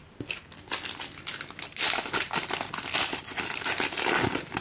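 A Panini trading-card packet being torn open by hand, its wrapper crinkling in irregular bursts, loudest about two seconds in and again near the end.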